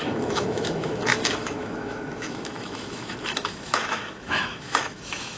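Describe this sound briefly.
Electric drill drilling holes through a mother mold so the sections can be bolted together.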